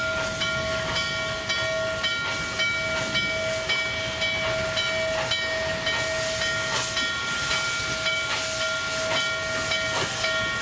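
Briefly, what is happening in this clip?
Steam locomotive working hard.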